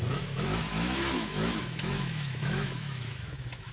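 Side-by-side UTV engine revving in a series of quick rises and falls in pitch, about five in a row, then settling back to a steady throbbing run near the end.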